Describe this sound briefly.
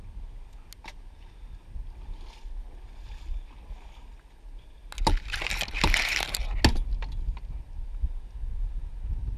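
Close handling noise of a camera being moved through the branches of a fallen ponderosa pine.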